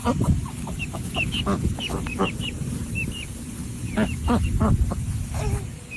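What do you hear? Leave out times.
Baby chicks peeping: many short, high chirps, scattered and repeated, over a low background rumble.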